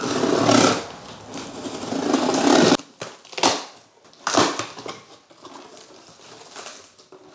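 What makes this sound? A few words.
cardboard box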